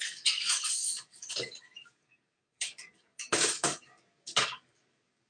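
Equipment being handled off-camera: irregular clattering and rustling with light clinks, pausing briefly about halfway through.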